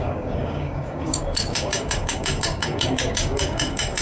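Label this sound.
tongs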